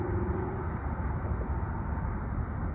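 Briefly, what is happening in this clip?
Steady low rumble of diesel locomotives approaching from a distance, even and unbroken.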